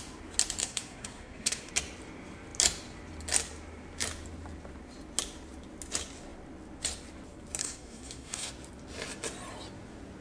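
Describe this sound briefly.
Knife work on a cutting board while filleting trout: irregular sharp clicks, taps and light scrapes of the blade and utensils.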